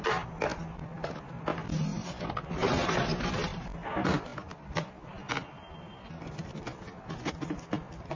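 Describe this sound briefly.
Plastic storage being handled: a run of sharp clicks and knocks as bottles and packets are set into a plastic refrigerator door bin.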